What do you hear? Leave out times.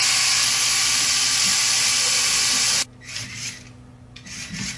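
Lego Technic forklift's Power Functions electric motors driving plastic gears, running with a steady mechanical whirr.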